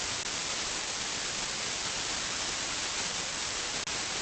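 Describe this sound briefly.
Loud, steady static hiss: an even rush of noise, strongest in the upper range, with no other sound in it.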